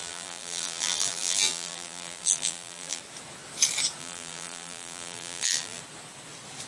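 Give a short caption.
Digging through dump debris full of broken glass and bottles: irregular scrapes, clicks and glass clinks from the tool and the shards.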